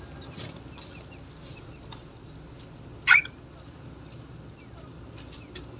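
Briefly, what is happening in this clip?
Aviary budgerigars and a cockatiel.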